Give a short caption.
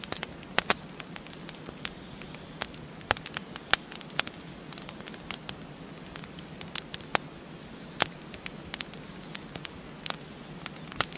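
Small wood fire crackling in a stainless twig stove: irregular sharp pops and ticks over a faint steady hiss.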